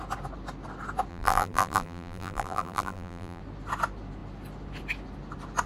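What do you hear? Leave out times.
Plastic keycaps being pressed onto the switch stems of an Ajazz K870T mechanical keyboard: scattered sharp clicks and snaps, coming in short clusters.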